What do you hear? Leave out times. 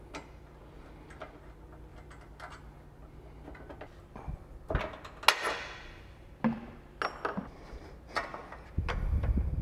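Hand ratchet with an 18 mm socket clicking in irregular runs, with metal clinks and knocks of tools and parts, as the nuts holding a rear bumper are backed off.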